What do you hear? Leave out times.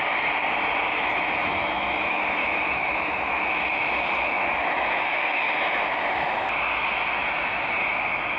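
Steady rushing hiss of airport apron noise during aircraft deicing, from the airliner and the deicing trucks spraying it. The sound is strongest in the upper-middle range.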